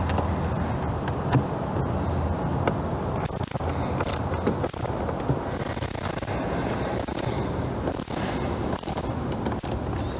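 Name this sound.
ratchet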